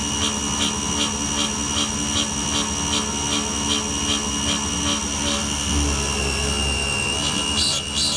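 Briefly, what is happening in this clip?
CNC router spindle whining steadily as an end mill cuts a slot on a trochoidal toolpath.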